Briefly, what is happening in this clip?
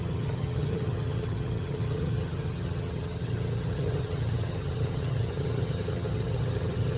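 Jabiru J170 light aircraft's four-cylinder engine and propeller droning steadily in cruise, heard from inside the cockpit.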